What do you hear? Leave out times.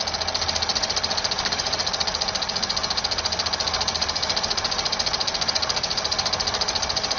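Super 8 film projector running: a fast, steady mechanical clatter of the claw and shutter.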